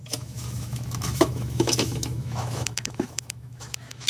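Handling noise from a hand-held phone camera: rustling and scattered clicks as it is moved about, over a steady low hum.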